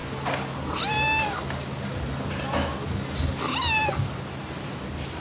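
Domestic cat meowing twice: a drawn-out meow about half a second in and a shorter meow that falls in pitch about three and a half seconds in.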